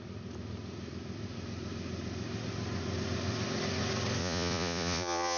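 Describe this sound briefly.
BNSF freight train approaching, its diesel locomotives growing steadily louder.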